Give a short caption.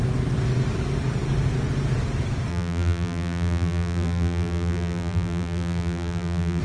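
A motor running with a steady low hum.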